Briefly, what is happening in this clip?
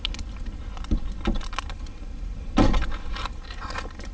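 Kitchen knife cutting through a paper-wrapped block on a plastic cutting board, the blade knocking on the board.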